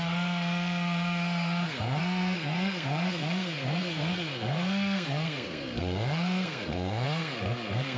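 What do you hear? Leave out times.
Stihl two-stroke chainsaw cutting into the base of a big redwood.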